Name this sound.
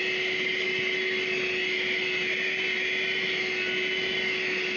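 car vacuum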